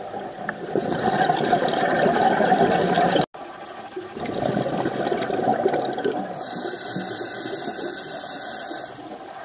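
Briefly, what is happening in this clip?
Scuba regulator breathing underwater: a gurgling rush of exhaled bubbles alternating with a higher hiss of the inhale.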